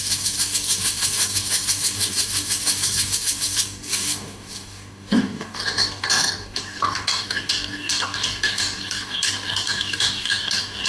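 A hand-twisted salt grinder grinding salt: a rapid, even run of clicks for about four and a half seconds. Then a single knock as something is set down, followed by a metal spoon clinking against a ceramic mug as yeast water and salt are stirred.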